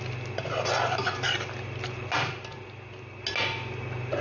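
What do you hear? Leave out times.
A spoon stirring and scraping vegetables around a frying pan in a run of short strokes, with the vegetables sizzling, over a steady low hum.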